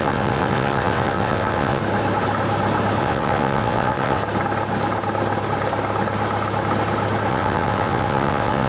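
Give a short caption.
Cessna 172's piston engine and propeller running steadily at low power while taxiing, heard from inside the cabin.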